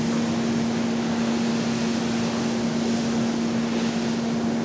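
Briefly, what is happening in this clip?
Steady machine hum at one constant pitch over an even background rush of factory noise.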